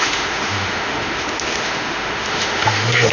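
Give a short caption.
Water splashing in bursts as a large salmon thrashes and is lifted in a shallow stream, over the steady wash of the flowing water.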